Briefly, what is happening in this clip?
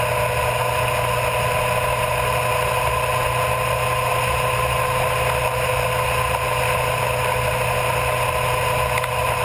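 Honda CBR1000RR Fireblade's inline-four engine running at a steady speed while cruising, with a constant rush of road and wind noise.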